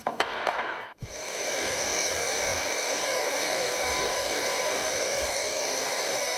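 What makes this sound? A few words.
band saw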